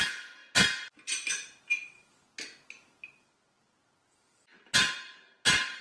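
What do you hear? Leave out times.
Hammer blows setting the rivets that fasten new sections onto a steel sickle-bar mower knife, peened by hand instead of crimped with the tool.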